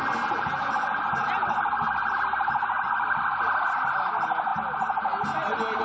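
A loud siren-like warbling tone, held steady and cutting off abruptly at the end, over a low pulsing beat.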